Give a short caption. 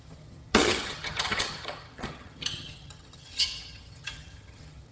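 Light wooden knocks and clicks as a timber sash window's batten rod is unscrewed and lifted out.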